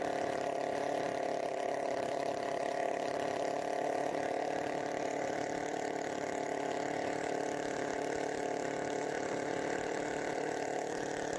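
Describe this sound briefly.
Enjomor 36cc four-cylinder four-stroke model engine running steadily, freshly rebuilt with new connecting rod bushings.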